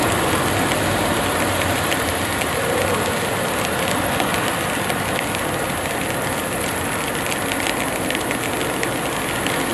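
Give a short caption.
Steady outdoor background noise: an even hiss over a low hum.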